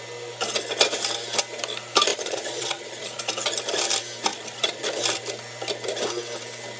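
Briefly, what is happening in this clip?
Electric juicer running: a steady motor hum with loud, irregular grinding bursts as produce is pushed down the feed chute.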